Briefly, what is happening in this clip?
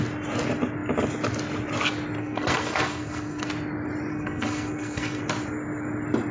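Thick cardboard board books being handled: scattered light taps and knocks as pages are turned and books are picked up and set down.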